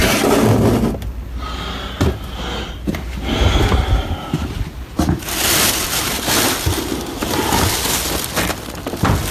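A thin plastic shopping bag crinkling and rustling in irregular bursts as a hand rummages in it, with a few sharp knocks of the boxed items inside being moved.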